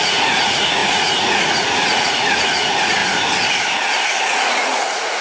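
A train running past at speed, its wheels on the rails making an even, rhythmic clatter; the low rumble drops away about four seconds in.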